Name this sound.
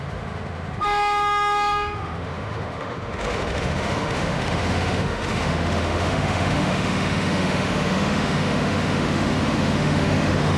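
shunting tractor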